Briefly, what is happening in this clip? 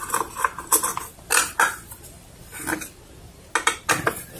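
Hands reassembling a diaphragm septic-tank air blower: its plastic cover and parts clicking, knocking and scraping as they are fitted and pressed into place, in irregular bursts with short pauses.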